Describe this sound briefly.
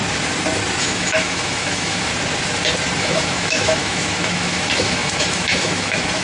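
Chopped garlic frying in olive oil in a nonstick pot, a steady low sizzle, being browned to golden.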